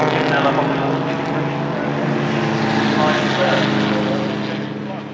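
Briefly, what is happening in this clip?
Engines of pre-war sports racing cars, among them a Talbot-Lago, running at speed as the cars pass on the circuit.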